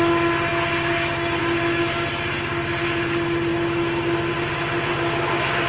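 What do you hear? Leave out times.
Diesel-electric helper locomotives pushing at the rear of a heavy coal train on a steep grade, their engines running hard in a steady drone with a strong held tone.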